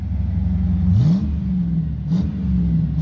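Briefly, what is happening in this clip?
Corvette C4's 5.7-litre V8 idling and revved in a series of quick throttle blips, each rev rising and falling back to idle, heard at the quad exhaust tailpipes.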